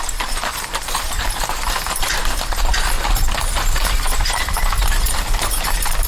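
Hooves of a mule team clip-clopping on a gravel road as covered wagons pass, over a low rumble that grows louder about a second in.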